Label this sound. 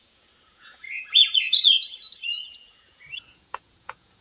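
songbird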